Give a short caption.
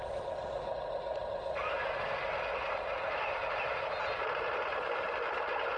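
Electric drive motors and gearing of 1:16 radio-controlled military models, a half-track and an armoured car, whining steadily as the vehicles drive.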